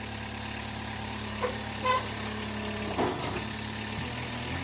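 Moffett M5 NX truck-mounted forklift's engine running steadily at idle. About three seconds in its note wavers, then settles lower in two steps as a hydraulic lever is worked.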